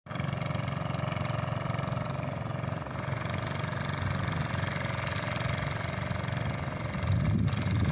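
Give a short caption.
An engine running steadily.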